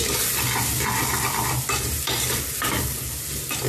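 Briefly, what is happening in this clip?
A plastic spoon stirs and scrapes spiced onion, tomato and carrot frying in oil in an aluminium pressure-cooker pan, with sizzling and irregular knocks of the spoon against the pan.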